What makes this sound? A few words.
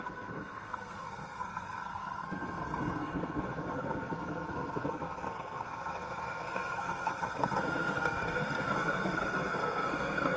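motorboat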